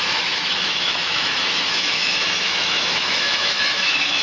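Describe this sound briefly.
Four-head horizontal lath slicing machine running steadily, its electric motors and saw heads giving a loud, continuous mechanical noise as a board is fed through by spiked rollers.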